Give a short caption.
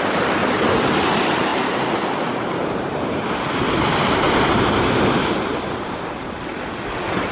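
Sea waves breaking on rocks and washing over a pebble beach.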